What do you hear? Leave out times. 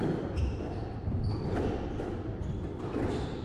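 Squash rally.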